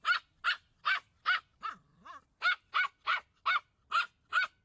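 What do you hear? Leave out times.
Three-month-old border terrier puppy barking at a fox through a fence.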